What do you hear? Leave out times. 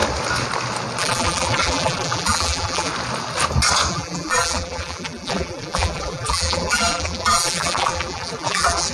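Crisp sheets of dried bean-curd skin (kembang tahu) being crushed and torn by hand, a long run of irregular crackling crunches.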